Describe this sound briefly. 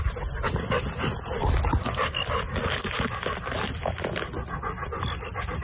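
A retriever panting in a run of short, quick breaths.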